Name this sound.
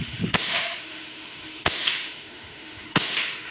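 airsoft pistol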